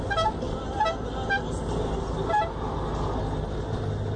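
Four short toots of a vehicle horn over the steady engine and road rumble inside a moving combi van's cab.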